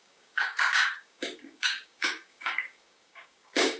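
Small plastic clicks and scrapes from a toy RC car's battery plug and battery compartment being handled as the battery is connected and pushed into place: a string of short clicks, the loudest near the end.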